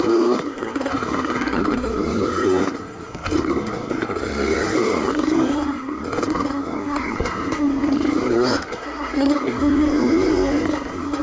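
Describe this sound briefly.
Two-stroke 125 cc dirt bike engine revving up and down hard over a rough trail, with occasional knocks and rattles from the bike.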